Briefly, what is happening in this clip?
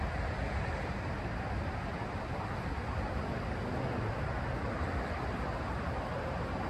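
Steady outdoor background noise: a low, unbroken rumble with a hiss above it and no distinct events.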